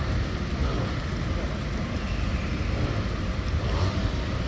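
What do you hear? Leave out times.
Steady low rumble of vehicle noise, even throughout with no distinct events.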